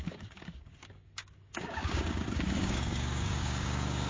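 Briggs & Stratton Vanguard 16 hp V-twin on a Cub Cadet 1641 mower being cranked unevenly, catching a little under two seconds in and settling into a steady run. The engine is worn, with serious blow-by.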